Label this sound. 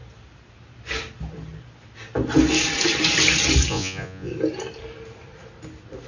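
water tap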